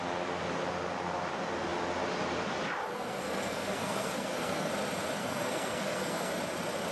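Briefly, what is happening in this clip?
A twin-engine turboprop plane's engines and propellers running loud and steady as the plane lands and taxis.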